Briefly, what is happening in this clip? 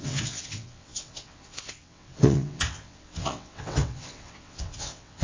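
Loose Panasonic CGR18650CG 18650 lithium-ion cells clicking and knocking against each other and the mat as they are lined up by hand.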